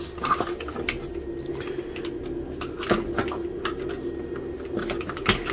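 Plastic housing of a Black & Decker angle grinder being handled and opened: a string of irregular clicks, taps and knocks, over a steady low hum.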